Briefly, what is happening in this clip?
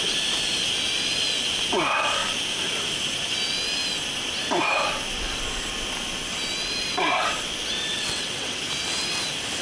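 A man's hard exhale with each squat while he carries a person on his shoulders. There are about nine short breaths evenly spaced, each falling in pitch.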